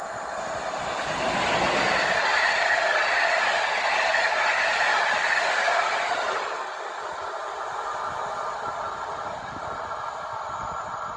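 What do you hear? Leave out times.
A PKP Intercity passenger train of locomotive-hauled coaches passing on the far track.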